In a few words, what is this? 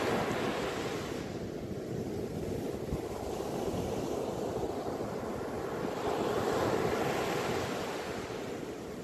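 ocean waves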